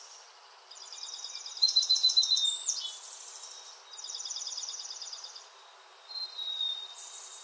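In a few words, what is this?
bird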